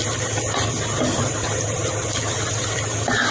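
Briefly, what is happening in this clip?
A wooden spatula stirring chicken gravy in a pot.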